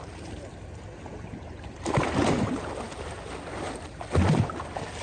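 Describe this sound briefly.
Small waves lapping at a stony shore in a calm sea.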